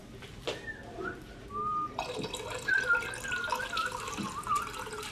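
Water running from a bottled water cooler's tap into a mug, starting about two seconds in as a steady splashing flow with a wavering high tone over it.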